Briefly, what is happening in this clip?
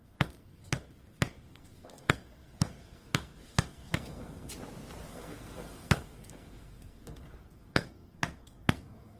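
A basketball being dribbled on pavement.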